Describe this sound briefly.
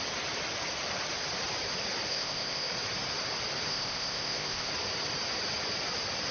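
Small jet engine on a jet-powered go-kart running while the kart stands still: a steady, loud rushing with a high turbine whine.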